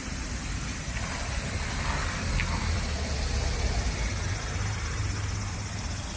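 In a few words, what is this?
road traffic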